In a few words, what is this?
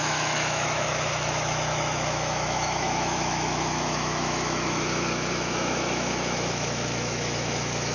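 angle grinder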